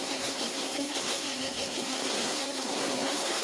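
A 5 hp single-plunger pressure washer running steadily, its pump drone under the steady hiss of the water jet spraying from the gun.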